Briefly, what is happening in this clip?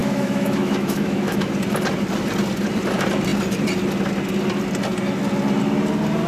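Goggomobil's small two-stroke engine pulling the car along, heard from inside the cabin: its pitch climbs as it speeds up, holds steady for a long stretch, climbs again.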